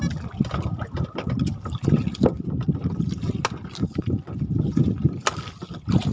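Water sloshing and splashing in uneven surges, with a few sharp knocks scattered through.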